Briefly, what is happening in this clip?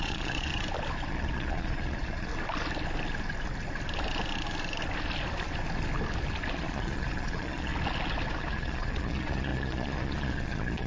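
Small outboard motor running steadily at trolling speed, with the wake churning and splashing behind the stern.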